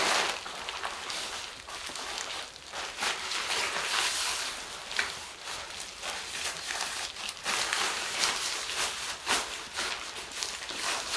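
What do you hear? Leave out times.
Clothing rustling as a sweater is pulled on over the head, with scattered light knocks and shuffling steps on a wooden floor.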